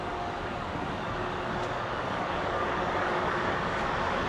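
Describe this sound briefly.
Steady engine noise of the survey tug ASTRA-G running close by, a broad drone with a low rumble and faint steady tones.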